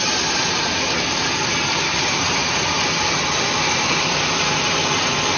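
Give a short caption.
Sawmill machinery running with a steady mechanical drone and hiss.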